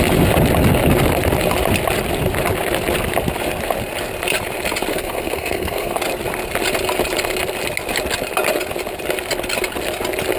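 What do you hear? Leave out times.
Montague Paratrooper Pro mountain bike rolling along a gravel trail: a steady tyre rumble with frequent small rattling clicks from the bike.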